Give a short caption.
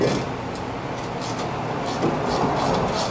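Socket wrench being worked on the 13 mm rear brake caliper mounting bracket bolts to break them loose: scattered metal clicks and clinks.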